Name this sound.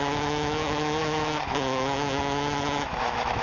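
dirt bike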